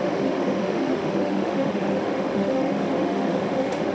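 Steady, even hum and rush with faint steady tones and no separate events.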